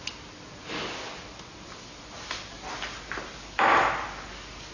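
Kitchen handling sounds: a few light clicks and rustles, then about four seconds in a loud glass clink that rings briefly, as a glass bowl is picked up and set down.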